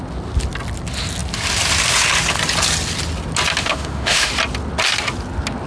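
Dry leaves rustling and crunching as a plastic Toyota wheel cover is pulled up out of the leaf litter and handled, with a burst of sharp crackles in the middle.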